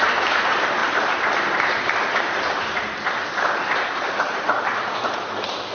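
Audience applauding, many hands clapping at once; the clapping slowly fades toward the end.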